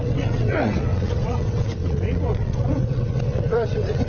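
Patrol boat's motor running steadily under several people's voices calling out.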